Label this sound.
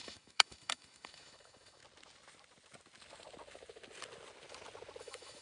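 footsteps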